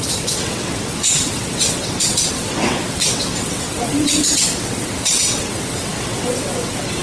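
About a dozen light clicks and ticks at irregular intervals over faint room noise.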